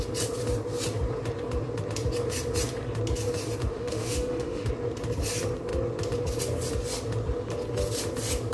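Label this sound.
vegetable peeler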